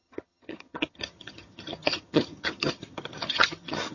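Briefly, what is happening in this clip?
Close-miked chewing and crunching of a mouthful of rice with crispy fried anchovies and peanuts.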